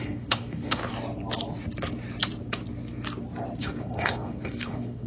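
A person chewing food with the mouth close to the microphone: faint, irregular wet clicks and crunches, about two or three a second.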